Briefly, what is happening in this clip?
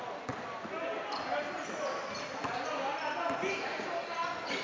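Indoor basketball play: a basketball bouncing on the court, sneakers squeaking, and players' and onlookers' voices calling out.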